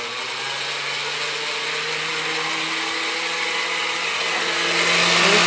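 Countertop blender running steadily, churning water and torn scrap paper into pulp. Its hum steps up in pitch about one and a half seconds in and grows louder near the end.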